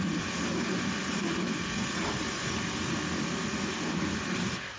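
Garden hose spraying water against a car's body: a steady rushing hiss that cuts off suddenly near the end.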